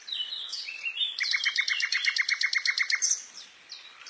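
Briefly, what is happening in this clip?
Common nightingale singing.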